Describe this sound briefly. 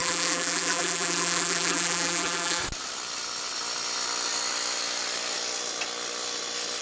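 The gas engine of a Harbor Freight portable bandsaw sawmill runs steadily while its band blade cuts along a slab of wood.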